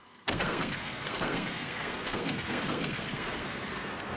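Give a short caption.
Gasoline vapour igniting in an explosion.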